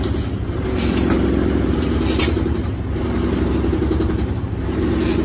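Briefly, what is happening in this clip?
Motor vehicle engines running in street traffic, a steady low hum that swells and fades, with a few sharp clicks.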